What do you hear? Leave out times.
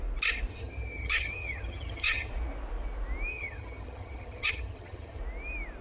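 Bird calls.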